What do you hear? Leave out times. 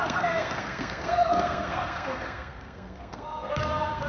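A basketball bouncing and being dribbled on the court floor, with players' shouts echoing in a large sports hall.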